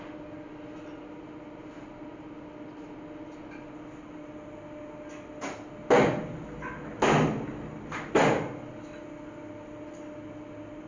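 Steady machine hum from a running industrial press. Between about five and eight seconds in come five knocks, three of them loud with a short ring, as the steel platen and sheet guides are handled.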